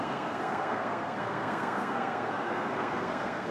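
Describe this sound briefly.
Steady din of heavy construction machinery working, mixed with traffic noise, with a faint high-pitched beeping through much of it.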